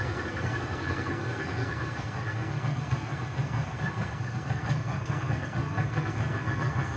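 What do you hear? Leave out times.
Outboard motor of a small boat running steadily as it moves through a narrow creek, a continuous low rumble with a steady high whine above it.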